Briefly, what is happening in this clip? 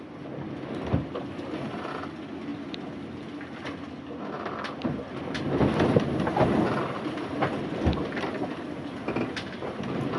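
Wind and sea noise aboard a sailboat in rough weather, with frequent knocks and rattles of gear.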